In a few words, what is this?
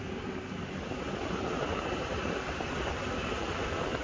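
boat engine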